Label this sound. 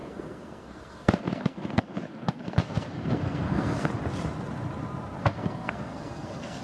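fireworks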